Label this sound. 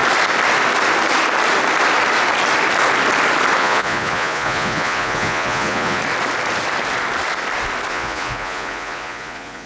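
applause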